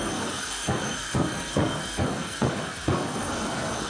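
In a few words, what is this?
jet engine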